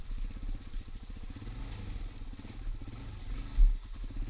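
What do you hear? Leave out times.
Suzuki DR-Z dirt bike's single-cylinder four-stroke engine running as it is ridden over a rough trail, its note rising and falling with the throttle.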